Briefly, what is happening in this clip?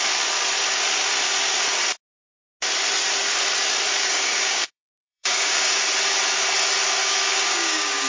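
CNC router's spindle motor whining as a 1/4-inch upspiral bit cuts fibreboard, with a shop vacuum running.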